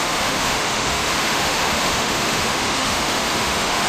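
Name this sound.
car wash spray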